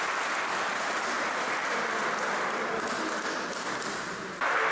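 A group of people clapping and applauding in a large sports hall. Near the end it cuts abruptly to a louder stretch of applause.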